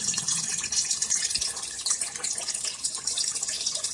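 Aquarium filter's return water pouring and splashing steadily into the water of a washing-machine-tub fish tank, a continuous trickling splash.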